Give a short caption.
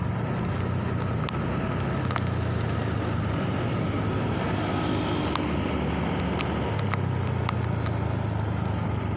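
Riding a motorcycle through city traffic: wind buffeting the phone's microphone over the engine and road noise, with the engine pitch rising and falling a few times.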